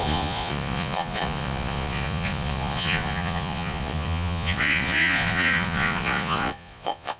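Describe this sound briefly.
Kitchen knife dicing tomatoes on a wooden chopping block: irregular sharp knocks of the blade on the wood over a low background rumble.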